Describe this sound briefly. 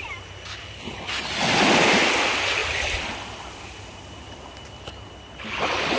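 Small sea waves washing up on the shore.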